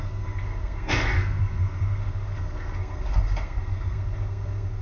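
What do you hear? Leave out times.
Kitchen handling sounds.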